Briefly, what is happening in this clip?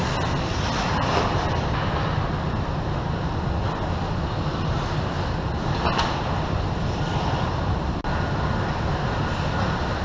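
Ice rink during hockey play.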